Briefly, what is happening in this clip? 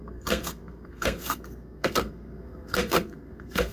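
Kitchen knife slicing a yellow bell pepper into rings on a plastic cutting board.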